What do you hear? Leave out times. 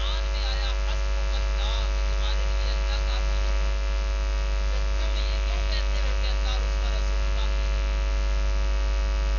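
Steady electrical mains hum and buzz from a public-address sound system, with faint high chirps in the background.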